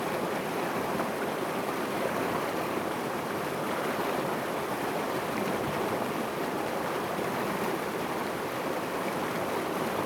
種瓜坑溪, 埔里鎮成功里, Taiwan - In the middle of the river
In the middle of the river
Zoom H2n MS+XY
19 April 2016, 14:36